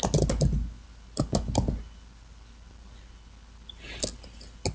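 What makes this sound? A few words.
computer keyboard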